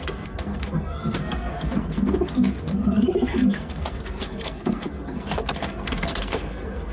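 Homing pigeons cooing: a run of low coos that rise and fall in pitch about two and a half to three and a half seconds in, with scattered light clicks and taps around them.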